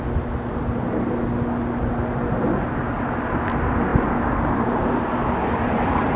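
Distant Cirrus SR20 single-engine propeller plane climbing away after take-off: a steady engine-and-propeller drone whose low hum fades about halfway through.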